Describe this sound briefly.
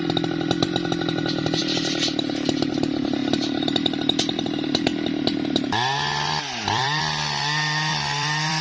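Jonsered two-stroke chainsaw cutting through a log.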